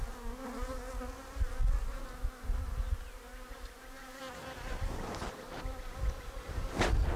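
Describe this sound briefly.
Honeybees buzzing over an open hive, a steady pitched hum, while wooden frames are pushed and slid back into the box.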